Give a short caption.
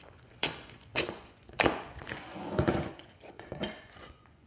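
Hands squishing, folding and stretching a lump of white slime mixed with beads, glitter and sequins, giving runs of sticky clicks and pops.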